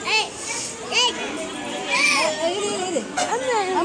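Young children's voices at play: a string of short, high-pitched shouts and calls.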